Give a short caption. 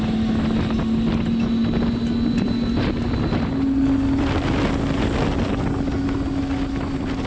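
Triumph Tiger 800's three-cylinder engine running under way, heard from the bike itself with wind rushing over the microphone.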